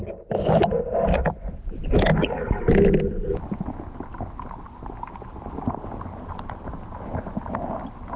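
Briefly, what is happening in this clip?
Stream current heard underwater through a GoPro's waterproof housing: a steady, muffled low rush with faint scattered clicks.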